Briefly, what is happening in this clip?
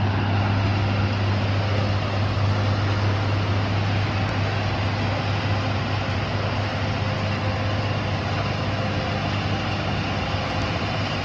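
A ship's diesel engine running steadily with a loud, deep drone.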